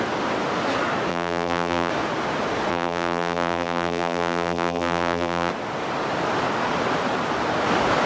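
Steady rushing of the Genesee River's water flowing below, briefly dipping about five and a half seconds in.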